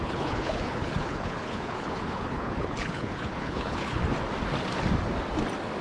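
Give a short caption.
Rushing whitewater of river rapids, a loud steady wash of water, with wind buffeting the microphone.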